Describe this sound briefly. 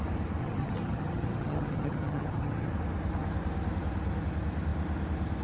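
Norfolk Southern high-hood diesel locomotive's engine running steadily at low throttle, a deep even note, as it pulls a cut of covered hoppers slowly while switching.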